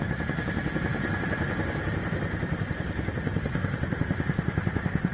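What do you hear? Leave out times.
Chinook tandem-rotor helicopter hovering low, its rotors beating in a fast, even thump over a steady high whine.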